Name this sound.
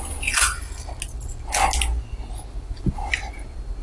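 hose fitting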